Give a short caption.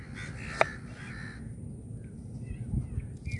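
A crow cawing in a run of harsh calls.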